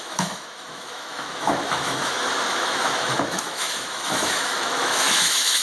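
A large sheet of stapled-down particle board underlayment being pried and peeled up off the subfloor, giving several sharp cracks as the staples pull free, over a steady hiss.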